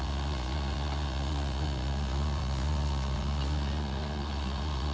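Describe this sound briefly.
SANY SY75C mini excavator's diesel engine running steadily as a low, even drone while the arm and bucket work.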